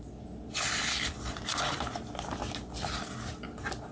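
A paper page of a picture book being turned: a rustle about a second in, followed by lighter crinkles of the paper as it is smoothed down.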